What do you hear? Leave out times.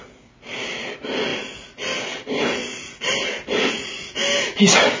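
A woman imitating laboured breathing.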